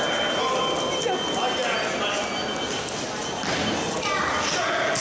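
Crowd chatter echoing in a large sports hall, with scattered voices and a few knocks, and a short loud hissing burst about four and a half seconds in.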